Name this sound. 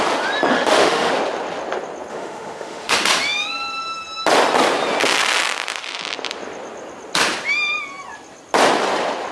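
fireworks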